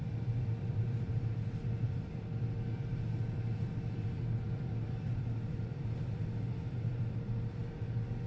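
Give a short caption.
Combine harvester running steadily while cutting soybeans, heard from inside the cab: a constant low drone with a couple of steady humming tones above it.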